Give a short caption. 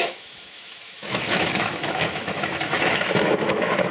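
Thunder.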